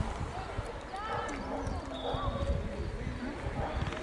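Distant shouts and calls from football players and onlookers, over a low rumble.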